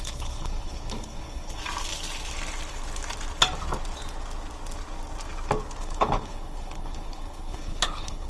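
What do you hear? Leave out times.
Egg-battered pollock fillets sizzling in oil in a nonstick frying pan that is not yet fully hot, so the sizzle is light. Short clicks and taps of a metal spoon against the pan run through it as pieces are laid in.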